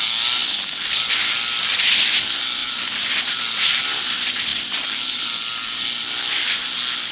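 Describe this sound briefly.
Dirt bike engine running at varying revs, its pitch rising and falling with the throttle, over steady wind noise and rattling knocks from the rough trail.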